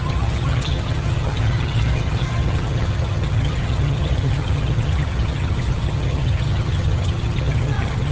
Sao Paulo, parque Trianon fountain
- Jardim Paulista, São Paulo, Brazil